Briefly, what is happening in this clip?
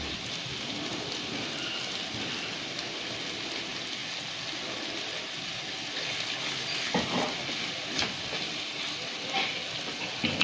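Korean rice cakes and sliced onion sizzling in a hot non-stick wok, stirred with a silicone spatula. A steady frying hiss.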